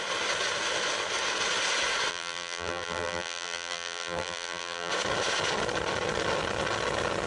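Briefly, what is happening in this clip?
Heron F1 ground fountain (volcano) burning, a steady loud rushing hiss of spraying sparks.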